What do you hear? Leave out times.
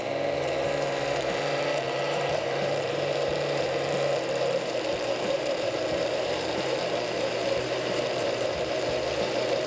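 Countertop blender motor running continuously, grinding a thick roasted-pepper and peanut sauce that is slow to blend. Its pitch wavers up and down as the thick mix loads the blades.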